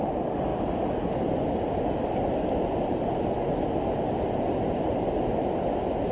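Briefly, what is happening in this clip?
Steady, muffled rush of river water tumbling over a rocky weir and rapids, an even dull roar with little treble.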